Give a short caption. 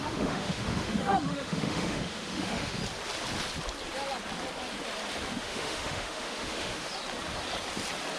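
Shallow muddy water sloshing and splashing as many people wade and work through it, with wind buffeting the microphone.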